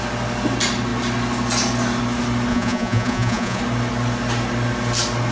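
Steady low machine hum with a slight pulse, joined about half a second in by a steady higher tone, with a few brief hissing scrapes over it.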